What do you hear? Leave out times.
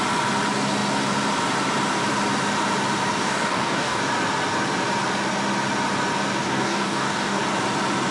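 Cessna 172's single piston engine, upgraded to 180 hp, and its propeller running steadily, heard inside the cockpit as a constant drone with rushing wind noise, on an instrument approach to landing.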